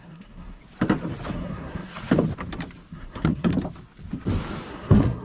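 Canoe being dragged over the ground and through brush: the hull scrapes and thumps irregularly, with several heavy knocks and leaves brushing along its side.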